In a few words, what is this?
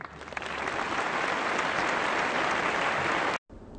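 applause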